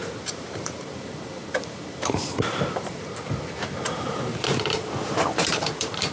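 Light metallic clicks and ticks of small parts being fitted to the steel and brass changer mechanism of a 1963 Dansette Bermuda record player, with a screwdriver at work on a screw in one of its plates. A few scattered clicks at first, then a quicker run of clicks from about four seconds in.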